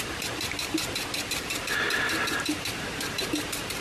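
Stippling brush dabbing acrylic paint onto a glass jar: a quick, faint run of light taps, about six a second, with a few duller knocks mixed in.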